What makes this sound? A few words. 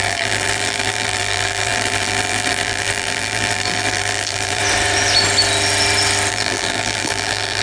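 electric motor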